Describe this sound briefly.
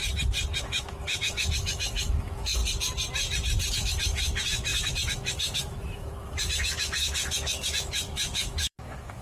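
Insects trilling.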